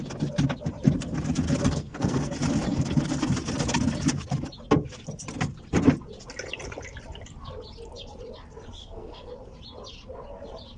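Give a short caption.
Clicks, knocks and scraping of hands working a plastic washing-machine drain pump loose from the base of a Maytag Performa washer and lifting it out.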